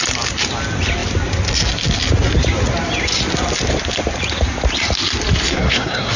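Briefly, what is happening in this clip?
A chef's knife peeling and cutting a red onion held in the hand: irregular short crisp scrapes and crackles of the blade against the papery skin and flesh.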